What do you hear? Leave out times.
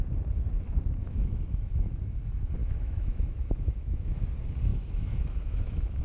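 Wind buffeting the camera's microphone: a loud, steady low rumble that goes on without a break, with a few faint clicks over it.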